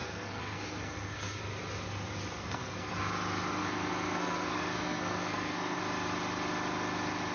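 Generator engine running steadily with a constant hum, growing louder about three seconds in.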